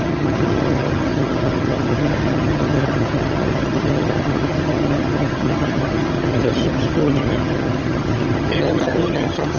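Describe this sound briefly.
A steady low hum of kitchen background noise.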